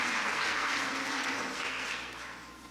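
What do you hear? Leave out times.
A congregation applauding.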